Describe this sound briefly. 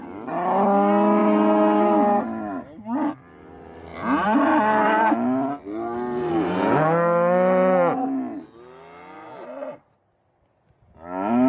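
Cattle mooing: a run of long, drawn-out moos one after another from several cows and calves.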